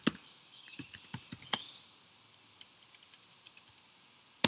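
Typing on a laptop keyboard: a quick run of keystrokes in the first two seconds, then a few faint taps, and one louder key press near the end.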